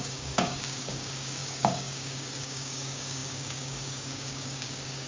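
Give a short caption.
Chopped onion and carrot sizzling in olive oil in a frying pan as they sauté towards caramelizing.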